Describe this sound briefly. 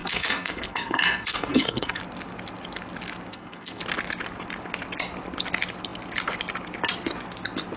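Close-miked chewing and sucking as spicy chicken feet are eaten off the bone.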